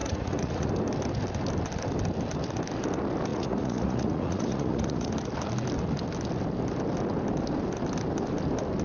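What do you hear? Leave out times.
Steady rushing road and wind noise from a vehicle moving along a street.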